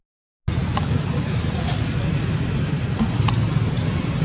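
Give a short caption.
Steady low rumble of distant road traffic.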